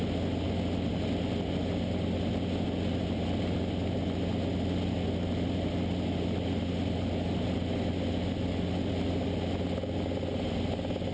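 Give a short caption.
Light helicopter's engine and main rotor running steadily, heard from inside the small bubble cabin as a loud, constant low hum.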